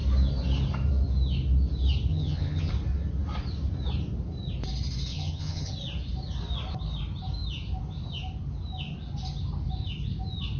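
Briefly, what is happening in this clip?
Chickens nearby.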